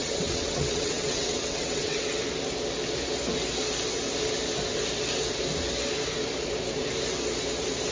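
Ground pork and sliced onion sizzling in hot oil in a nonstick frying pan as they are stirred: a steady hiss.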